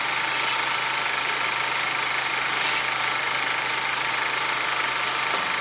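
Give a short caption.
Movie film projector running: a steady mechanical whir.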